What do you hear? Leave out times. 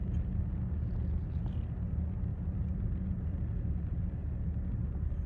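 Steady low rumble of a car's road and engine noise heard from inside the cabin while cruising on a motorway.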